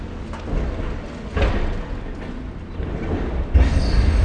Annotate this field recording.
demolition of a warehouse, excavator with grab breaks up parts of the building, the city, the country & me: march 2, 2016